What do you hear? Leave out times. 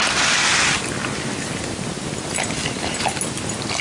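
A dog licking and nosing at a muffin in a stainless steel bowl: many small wet clicks and knocks of tongue and muffin against the metal.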